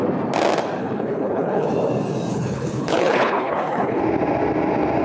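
Fighter jet's onboard cannon firing two short bursts, about two and a half seconds apart, the second slightly longer, over the steady noise of jet flight.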